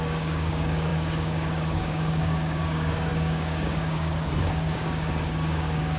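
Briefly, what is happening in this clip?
Motorboat engine running steadily under way while towing an inflatable tube, with a steady rush of water from the wake.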